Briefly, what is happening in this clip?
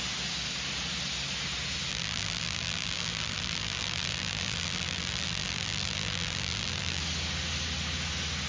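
Tennant T20 ride-on floor scrubber running steadily, its engine humming under the hiss of its vacuum, sucking up the dirt, blasting media and water left on the concrete.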